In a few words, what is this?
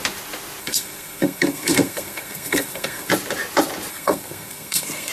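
plastic housing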